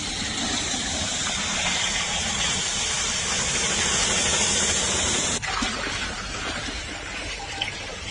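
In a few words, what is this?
wok cooking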